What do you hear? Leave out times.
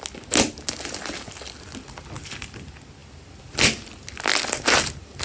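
Hands squishing and stretching glossy slime: sticky pops, clicks and crackles in irregular bursts, with a few short quieter gaps.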